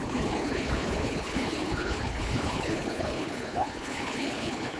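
Small sea waves washing and fizzing up a sandy shore, with a low rumble of wind on the microphone and faint voices of people nearby.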